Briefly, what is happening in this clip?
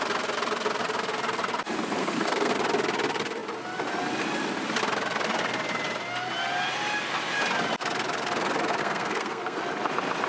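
Heavy machinery running.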